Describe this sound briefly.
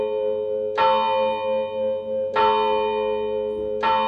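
Soundtrack of light tinkling chimes and ticks.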